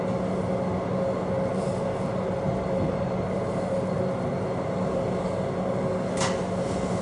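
Passenger train running along the track, heard from inside the carriage: a steady rumble with a steady hum, and a single short sharp click about six seconds in.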